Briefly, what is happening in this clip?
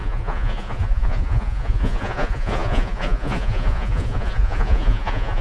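Heavy wind rumble buffeting the microphone of an electric mountain bike rider, over a steady stream of clicks and knocks from the bike running over rough ground.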